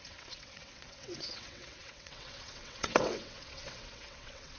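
Chicken pieces and whole tomatoes sizzling in hot cooking oil in a steel karahi, a steady hiss. The slotted steel spoon stirs them and strikes the pan once with a sharp clank about three seconds in.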